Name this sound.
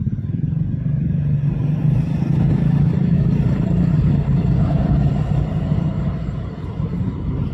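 vehicle engine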